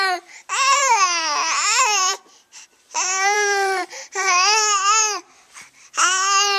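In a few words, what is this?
baby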